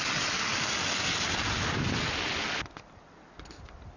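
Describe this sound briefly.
A car passing close by.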